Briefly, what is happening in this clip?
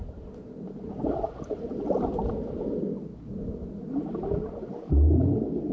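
Muffled water movement heard through a submerged camera: low sloshing and rumbling swells.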